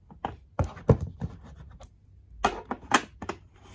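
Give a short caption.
Diecast metal coins clicking and knocking against a plastic display stand as they are set into its slots and pegs one by one.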